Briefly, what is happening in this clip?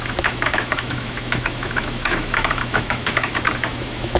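Typing on a computer keyboard.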